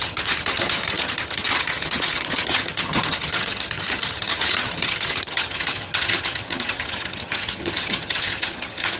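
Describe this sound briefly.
Beef leg skin crackling as it is burned on a wire grill over the fire.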